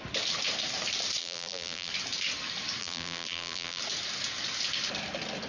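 Outdoor shower running: water spraying down and splattering on a person and onto a wooden mat and wet concrete. It is a steady hiss full of small splashes that starts abruptly just after the start.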